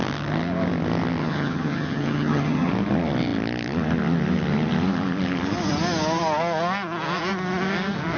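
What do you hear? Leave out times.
Motocross dirt bikes racing past close by, several engines running at once and revving up and down as the riders work the throttle.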